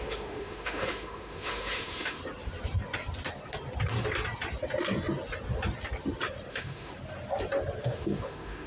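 Scattered light clicks and taps from a phone being handled close to its microphone, the sharpest about four seconds in.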